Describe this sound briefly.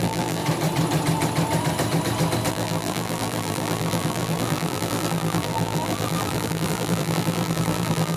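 CNY E900 computerized embroidery machine stitching a design, the needle running in fast, even strokes while the hoop moves the fabric.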